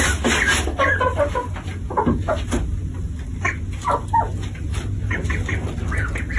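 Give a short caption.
Young hens clucking with many short calls, mixed with a few sharp knocks over a steady low hum.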